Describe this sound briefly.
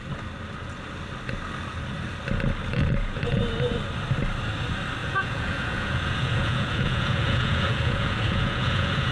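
A motorcycle under way, its engine and wind rushing over the bike-mounted microphone.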